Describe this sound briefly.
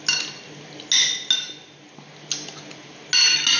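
Metal spoon and fork clinking and scraping against a ceramic plate while eating, about a dozen sharp irregular clinks with short ringing. A faint steady low hum runs underneath.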